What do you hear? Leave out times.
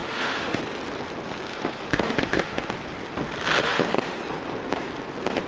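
Aerial fireworks display: a continuous barrage of rapid pops and crackling as comets and shells burst overhead, with louder bursts scattered through it.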